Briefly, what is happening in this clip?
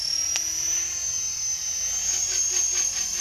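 Radio-controlled model helicopter spooling up from the pad.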